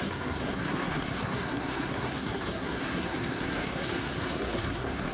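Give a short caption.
Diesel-electric locomotive CC203 0203 running hard under load, a steady heavy engine drone.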